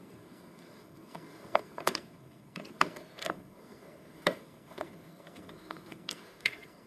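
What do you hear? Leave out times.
Irregular small clicks and taps of a screwdriver and small metal screws being handled while the screws holding an electric fence energiser's circuit board are undone.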